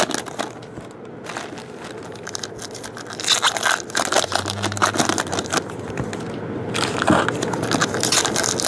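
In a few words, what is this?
foil wrapper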